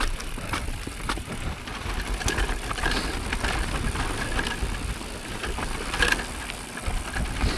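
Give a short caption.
Mountain bike riding fast down a dirt singletrack: tyres rolling and crunching over dirt, stones and roots, with constant rattles and knocks from the bike over bumps and wind rumbling on the microphone.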